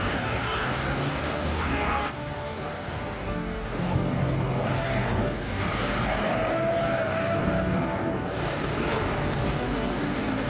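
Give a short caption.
Loud street noise of road traffic.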